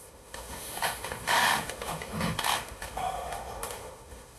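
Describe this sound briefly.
Handling noises.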